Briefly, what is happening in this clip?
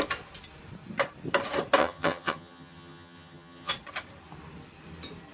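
Irregular sharp knocks and metallic clinks from a steel turning tool striking a lathe's tool rest and a wooden bowl blank, coming in short clusters with pauses between.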